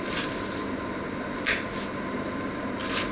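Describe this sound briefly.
Small kitchen knife tapping on a wooden chopping board while dicing a peeled hard-boiled egg: a handful of scattered knocks.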